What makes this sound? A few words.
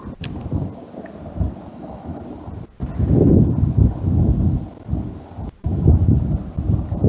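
microphone noise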